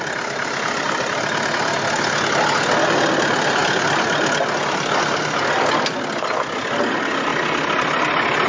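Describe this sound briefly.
Toyota Land Cruiser VDJ79's twin-turbo V8 diesel engine running at low revs as the truck crawls slowly over rocks. The sound is steady.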